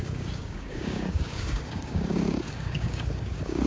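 Domestic tabby cat purring right against the microphone, with its fur brushing over it in a few soft rubs.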